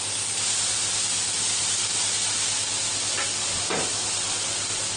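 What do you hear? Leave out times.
Food sizzling on a hot round jianbing griddle, a steady hiss, with a few sharp clicks of utensils on the metal plate.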